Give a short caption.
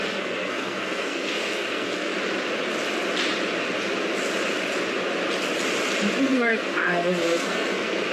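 Charcoal being crushed and ground with a wooden rolling pin on a tabletop.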